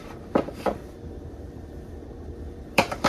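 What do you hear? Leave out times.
A metal spoon scraping and tapping in a plastic bowl as kidney bean filling is scooped out.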